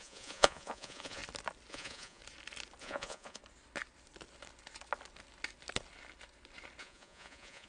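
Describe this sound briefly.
Hands crushing and crumbling chunks of compressed coloured powder: irregular soft crunching and crackling, with a few sharper snaps as pieces break apart.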